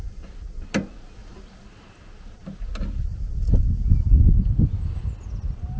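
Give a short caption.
Hands working at the fuse box and wiring in a van's engine bay.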